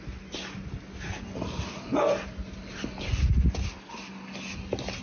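A dog gives one short, sharp bark about two seconds in. About a second later come a few dull low thuds of handling at the kitchen counter.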